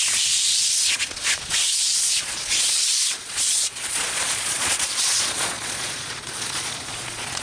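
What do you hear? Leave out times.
Blue protective plastic film being peeled off a polycarbonate panel.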